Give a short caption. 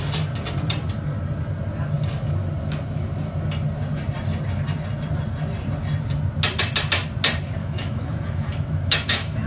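Steady low hum of hot shop equipment, with sharp metallic taps and clinks of glassblowing hand tools against the steel pipe: a few scattered.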